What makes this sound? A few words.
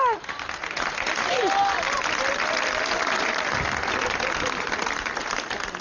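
applause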